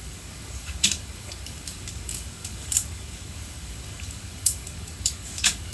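Small plastic LEGO pieces being handled and pressed together, giving faint, scattered sharp clicks and taps.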